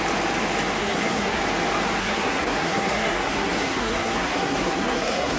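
Baby hedgehogs lapping and slurping milk from a plastic dish: a steady, dense, wet crackle of many small licks, with a faint steady hum underneath.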